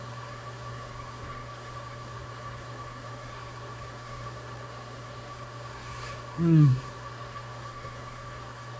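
Steady electrical mains hum in the recording. About six seconds in, a man's voice gives one short, low sound that falls in pitch.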